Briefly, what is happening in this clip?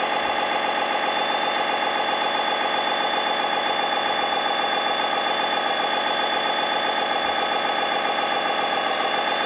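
Radio-controlled scale construction machines running.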